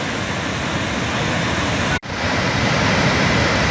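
Rushing floodwater, a steady noise of churning white water, with a momentary break about two seconds in.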